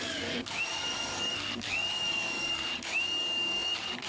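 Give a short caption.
Cordless drill with a self-centering hinge bit drilling pilot holes through a piano hinge into a wooden lid.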